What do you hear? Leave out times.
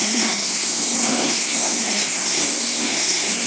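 Car-wash foam lance spraying thick foam onto a car's bodywork.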